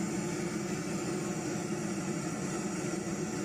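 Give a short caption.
Large stacked SPL Audio speaker system sounding a loud, steady, unchanging drone-like noise with no beat.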